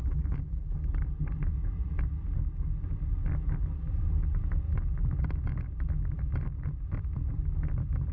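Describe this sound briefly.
Vehicle driving on a dirt and gravel road, heard from a camera on its front bumper: a steady low rumble of tyres and wind buffeting the microphone, with constant small clicks and rattles of gravel.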